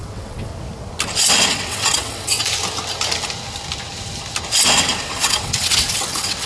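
Promatic Huntsman clay trap throwing twice, about three and a half seconds apart: each throw is a sharp snap and rush of the throwing arm, followed by a run of light metallic clicking.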